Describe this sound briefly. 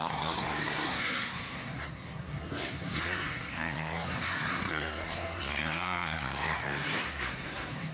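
Motocross bike engines revving hard, their pitch rising and falling as riders accelerate, shift and jump past on the circuit.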